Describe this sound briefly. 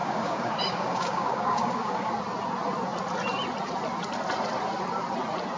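Short, goose-like honking calls of greater flamingos.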